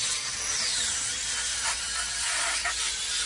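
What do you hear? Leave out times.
Small angle grinder with a wire wheel running against the dry deadwood of a Japanese apricot (plum) tree, stripping and carving it: a steady high hiss and wavering whine, with a few sharper scrapes as the wheel bites into the wood.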